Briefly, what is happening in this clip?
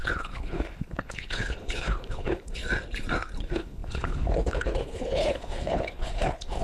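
Close-miked crunching and chewing of shaved ice, a dense run of crisp crunches from the mouth throughout.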